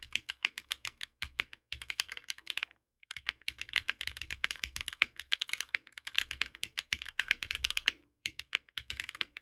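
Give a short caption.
Fast typing on a Monokei x TGR Tomo mechanical keyboard with lubed and filmed Zaku switches, an aluminium plate, GMK keycaps and no foam.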